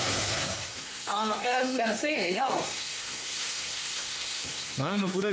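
Kinema (fermented soybeans) sizzling as it is stirred and fried in a pan. A steady hum stops about half a second in.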